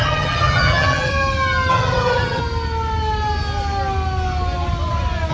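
A siren winding down, its pitch falling slowly and steadily, over the low steady rumble of vehicle engines passing.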